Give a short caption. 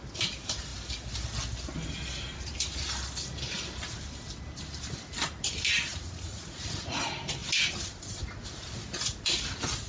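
Hands squeezing and kneading a raw ground-beef meatloaf mixture in a bowl: faint, irregular squishes.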